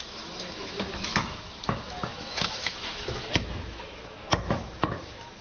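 Butcher's cleaver chopping goat meat on a round wooden chopping block: a dozen or so sharp, irregular chops, about two a second.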